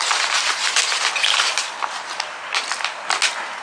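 White paper bag crinkling and rustling in irregular sharp crackles as a hand reaches in for mini beignets.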